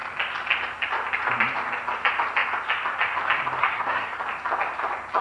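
Audience applauding: a dense, steady patter of many hands clapping that dies away near the end.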